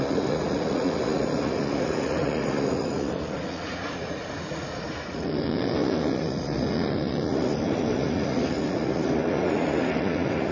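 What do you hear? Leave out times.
Handheld kitchen blowtorch running with a steady hiss as its flame sears orange segments.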